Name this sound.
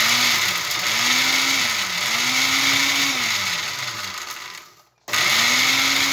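blender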